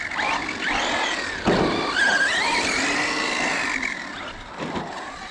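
Small electric motors whining, their high pitch rising and falling with the throttle, with a single knock a little under one and a half seconds in.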